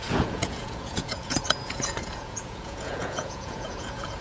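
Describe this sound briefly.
Hands digging and scraping in soil, with grass stems pulled from the earth.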